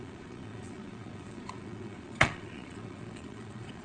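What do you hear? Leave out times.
Close-up eating of a wrapped sandwich: soft bites, chewing and crinkles of the wrapping, over a steady low hum from a small electric fan.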